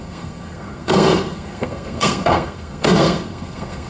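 Portable chiropractic table knocking sharply under hand thrusts on the back of a patient lying face down, as in a drop-table adjustment. There are loud knocks about one and three seconds in, with a quick double knock between them.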